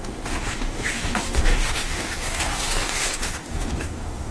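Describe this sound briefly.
Paper napkin rustling and rubbing as a man wipes his mouth and face, in long hissy stretches.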